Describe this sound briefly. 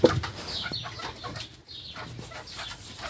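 Keklik partridges (Alectoris) calling with rapidly repeated short notes while a male courts a hen, with several loud bursts of wing flapping.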